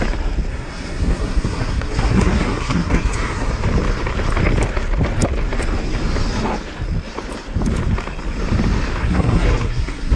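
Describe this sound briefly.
Wind buffeting a helmet or bike-mounted camera's microphone, mixed with the constant knocks and rattles of a Santa Cruz Megatower full-suspension mountain bike hammering over rough dirt and roots at speed.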